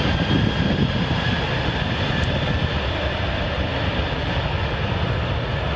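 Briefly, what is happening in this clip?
Boeing 737-800's twin CFM56-7B turbofans at takeoff thrust during the takeoff roll: steady jet engine noise with a heavy low rumble.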